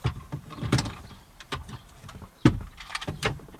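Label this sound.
plastic parts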